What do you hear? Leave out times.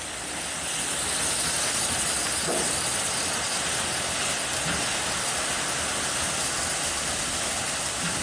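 AA-7VF seven-brush roll-over car washing machine running, its rotating brushes scrubbing a car with a steady rushing hiss.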